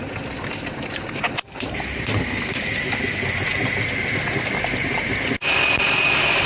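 Kitchen preparation sounds: a few light clicks and taps over a steady hiss, then a single sharp knock about six seconds in.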